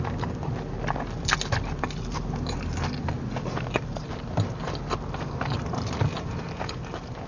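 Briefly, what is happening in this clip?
A person biting into and chewing a Korean corn dog close to a clip-on microphone: many small crunches of the crispy fried batter over steady chewing of the mozzarella and beef hot dog filling.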